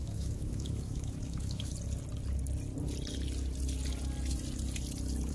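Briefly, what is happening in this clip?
Tap water running and splashing over sliced raw sardine fillets on a plate as they are rinsed in a sink, with small clicks and splashes of hands handling the fish.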